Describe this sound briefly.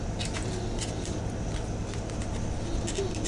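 Scissors trimming a small extra piece off a paper planner header, heard as a scatter of light, irregular snips and clicks over a steady low hum.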